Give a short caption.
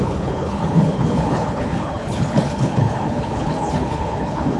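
Kawasaki C151 metro train running on elevated track, heard from inside the car.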